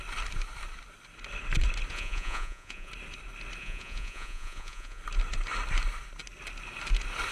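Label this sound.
skis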